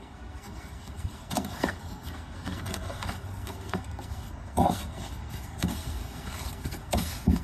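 Small hand shovel scooping wet concrete mix out of a plastic wheelbarrow tub and dropping it into a wooden post-hole form: scattered scrapes and soft thuds, with the loudest few close together near the end.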